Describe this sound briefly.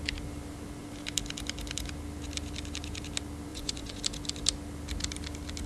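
Unlubed budget linear mechanical keyboard switches, among them JIXIAN Holy Dog and Gateron Red KS3, typed on in turn with bare stems and no keycaps.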